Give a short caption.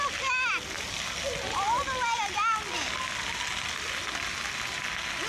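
Splash-pad fountain water running steadily.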